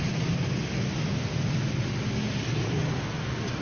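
Steady low rumble of street traffic with motorbike engines running, loud and continuous with no distinct events.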